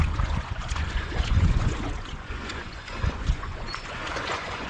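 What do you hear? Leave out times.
Wind gusting on the microphone, with small waves lapping and splashing against shoreline rocks.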